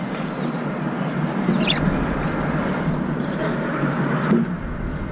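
Steady low rumble of distant city traffic, with faint high whistles and one brief wavering bird call about one and a half seconds in.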